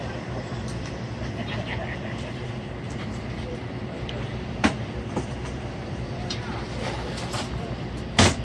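Steady low mechanical hum, with a sharp knock about halfway through and two more near the end.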